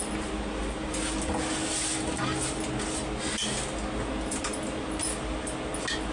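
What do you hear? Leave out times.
Bhatura dough being kneaded by hand in a steel plate: the plate scrapes and clinks against the floor and the hands, with scattered small clicks, over a faint steady hum.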